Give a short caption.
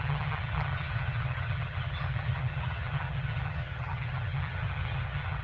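A freight train of hopper wagons rolling past, making a steady low rumble on the rails, with a few faint steady tones above it.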